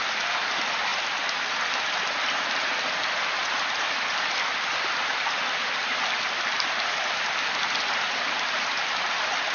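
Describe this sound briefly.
Steady, even hissing noise, like light rain or running water.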